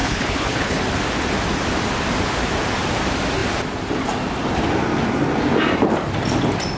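A steady rushing hiss that cuts off sharply about three and a half seconds in. It is followed by a lower, uneven rumble with a few light clicks and high metallic ticks.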